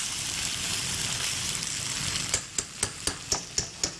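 Minced meat and macaroni sizzling in a frying pan. From about two and a half seconds in, a slotted spatula knocks sharply against the pan over and over, about four knocks a second, as the dish is stirred.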